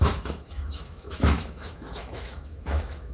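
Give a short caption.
A basketball bouncing on a concrete driveway as it is dribbled.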